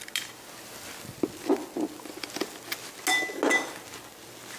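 Steamed cherrystone clam shells clicking and knocking against a clear glass bowl and metal tongs, in scattered light clicks. Two sharper knocks come about three and a half seconds in, one of them ringing briefly.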